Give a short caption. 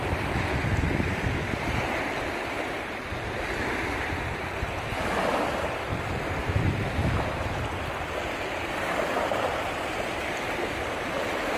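Small lake waves lapping and washing up onto a gravel and pebble beach in repeated surges, with wind rumbling on the microphone.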